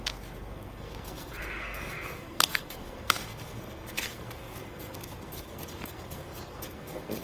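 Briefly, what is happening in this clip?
Blended bag ice being chewed.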